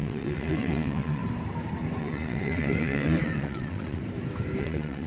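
Motorboat engine running steadily under way, a continuous low drone with the rush of water.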